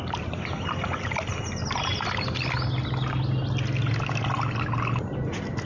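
Water sloshing and splashing in a clay pot as pieces of parrot fish are swished and rinsed by hand, in many short irregular splashes. A low steady hum sounds in the background from about halfway through.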